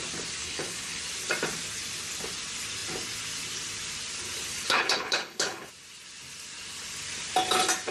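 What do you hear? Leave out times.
A metal spoon stirring and scraping jambalaya rice in a large aluminium pot, over a steady sizzle from the pot.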